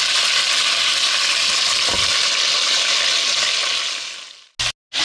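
Breaded chicken pieces deep-frying in hot oil in a stainless steel pot: a steady, even sizzle. About three and a half seconds in it fades out, drops to silence for a moment, then the sizzle comes back.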